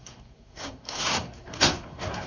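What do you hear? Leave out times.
Hand-operated flatbed knitting machine.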